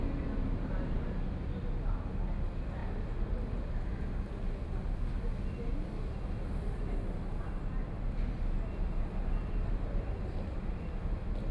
宜蘭轉運站, Yilan City - Station hall
Bus Transfer Station, Station hall
Sony PCM D50+ Soundman OKM II
宜蘭縣 (Yílán), 22 July 2014, 14:58